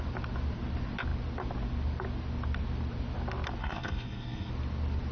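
A cardboard retail box being handled and turned over, giving a few scattered light taps and clicks, over a steady low hum.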